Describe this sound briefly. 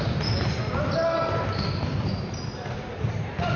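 Basketball game in a gymnasium: a ball bouncing on the hardwood court amid shouting from players and spectators, echoing in the large hall.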